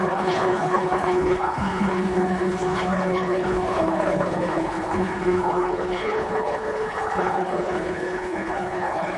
Funeral team
Sony Hi-MD MZ-RH1 +Sony ECM-MS907